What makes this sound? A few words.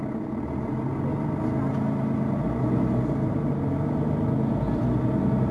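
bus engine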